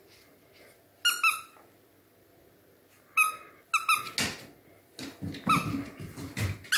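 Squeaker in a plush dog toy squeezed again and again, short high squeaks, several in quick pairs. Softer thumps and scuffles come between them in the second half.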